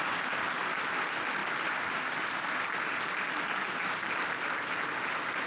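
Audience applauding, many hands clapping steadily, loudest at the start.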